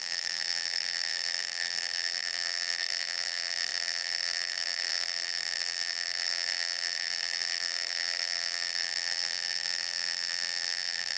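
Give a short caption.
Small Stirling hot-air engines running steadily while driving LED lights, a constant high-pitched whir.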